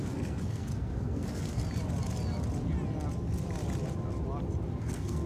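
Several people talking indistinctly over a steady low rumble.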